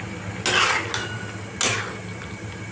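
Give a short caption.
A flat metal spatula scraping and knocking against an aluminium kadhai while methi (fenugreek) bhaji is stirred: five short clatters, two of them drawn out into brief scrapes.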